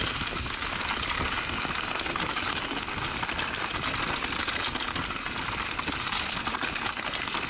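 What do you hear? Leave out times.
Full-suspension mountain bike rolling fast over rocky dirt singletrack. The tyres give a steady rush of noise, and the frame, chain and suspension add a constant clatter of small knocks and rattles as it hits roots and rocks.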